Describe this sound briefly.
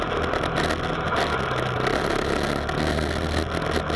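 ATV engine running under way on a dirt track.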